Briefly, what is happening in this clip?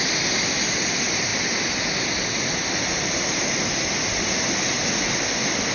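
Steady rushing hiss of Vallaste waterfall, a stream falling about 30 metres into a limestone gorge, heard from the clifftop at an even level throughout.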